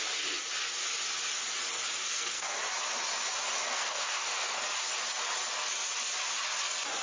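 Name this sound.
air hose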